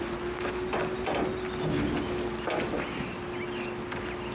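Handling noise of a rope being worked: a few short sharp clicks and rustles as a loop is pulled out and hooked onto the truck bed's rope hook, over a faint steady hum.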